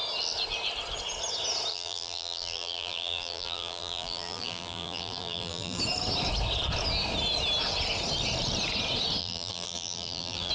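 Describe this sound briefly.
Outdoor spring birdsong: many songbirds singing at once in a dense, continuous chorus of fast, high chirping notes.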